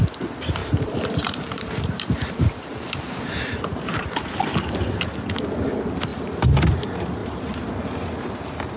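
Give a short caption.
Wet firewood burning in a steel drum burn barrel, with scattered sharp crackles and pops over a low outdoor rumble.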